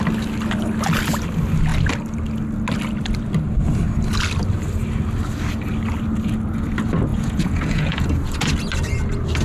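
Small sounds of a fishing boat at rest: a steady low hum with scattered knocks of gear against the hull and brief splashes as a caught catfish is handled beside the boat.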